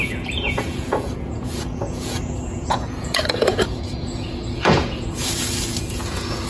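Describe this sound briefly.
Glass jars and metal screw lids knocked and clicked on a tabletop as they are picked up and opened, with two sharp knocks standing out.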